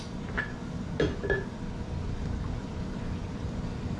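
A few clicks and knocks as a carton is handled, then liquid poured from the carton into a NutriBullet blender cup, a faint steady pouring sound.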